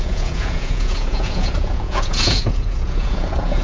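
Wire crab pot creaking and rattling as it is carried aboard and set down on the boat deck, over a steady low wind rumble on the microphone. There is a short hissing burst about two and a half seconds in.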